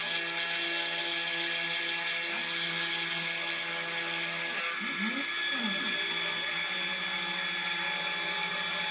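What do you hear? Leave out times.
Small desktop CNC engraver's spindle running with a fine engraving bit, milling copper traces into a copper-clad PCB: a steady high whine with a cutting hiss, over a lower motor hum.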